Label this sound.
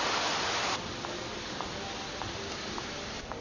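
fountain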